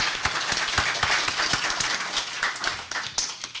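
Audience applauding: many hands clapping at once, thinning a little near the end.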